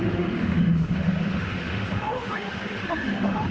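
Studio tour tram running, a steady low engine hum over road noise.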